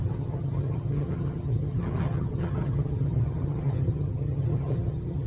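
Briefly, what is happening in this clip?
London Underground 1992 Stock train running through the tunnel, heard from inside the carriage: a steady deep rumble of wheels on rail.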